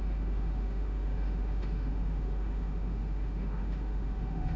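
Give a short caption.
Elevated metro train running, heard from inside the passenger car: a steady low rumble of the wheels on the rails.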